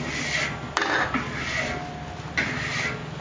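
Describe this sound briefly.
Metal ladle scraping and stirring thick chili paste in a large metal wok.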